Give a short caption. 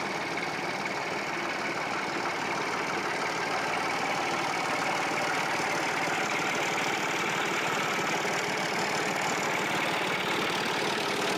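Massey Ferguson 260 Turbo tractor's diesel engine running steadily while it drives a tubewell pump through a shaft and flat-belt pulley.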